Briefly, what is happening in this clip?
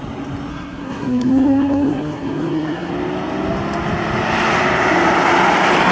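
Porsche 997 GT3 flat-six engines at racing speed, the engine note rising and falling as the cars accelerate, shift and brake through the corners.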